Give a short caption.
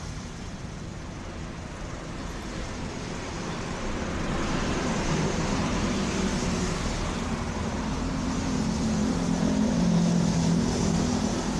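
Road traffic going by: steady engine and tyre noise.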